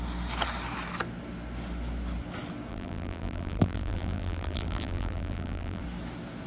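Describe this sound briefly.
Sandpaper worked by hand against the edge of a homemade RC snowmobile body shell: a few short, scattered rasps over a steady low hum.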